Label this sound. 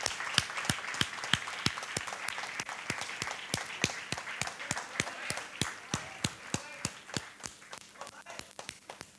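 applause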